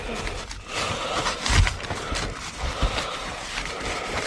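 Bagged produce and packaging being rummaged through by hand in a dumpster: continuous rustling and crinkling with scattered small knocks.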